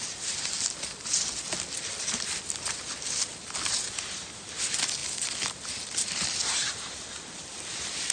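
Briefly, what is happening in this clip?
Gloved hand rustling through moss, twigs and pine needles while picking mushrooms, with irregular scratchy crackles and small snaps throughout.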